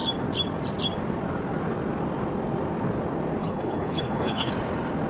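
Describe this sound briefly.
Steady background noise of a busy harbour.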